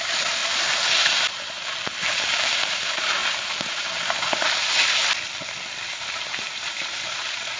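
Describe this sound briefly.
Whole fish frying in hot oil in a pan: a loud, steady sizzle that swells now and then as the fish are turned with chopsticks.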